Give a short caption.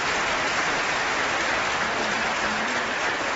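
A large audience applauding, starting suddenly and loudly, holding steady.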